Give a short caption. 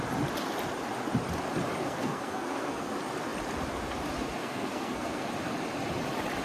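River water rushing and splashing around a kayak, steady throughout, with a few sharper splashes or knocks here and there.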